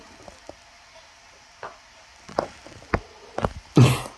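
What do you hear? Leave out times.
Scattered soft taps and thumps of a Russian Blue kitten pouncing and landing on a tiled floor while chasing a wand toy's string lure.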